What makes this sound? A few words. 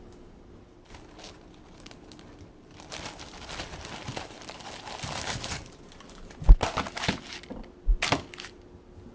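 kitchen handling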